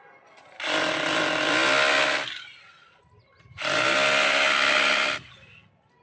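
Corded electric drill boring into a plastered masonry wall in two runs of about a second and a half each. The motor rises in pitch as it spins up at the start of each run.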